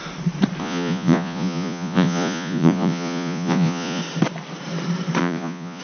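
Footsteps in ice cleats crunching on packed snow, a sharp step about once a second, over a steady low hum.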